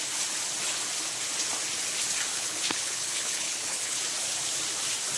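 Waterfall in a narrow rock gorge: a steady hiss of falling and splashing water, with a few scattered drip ticks.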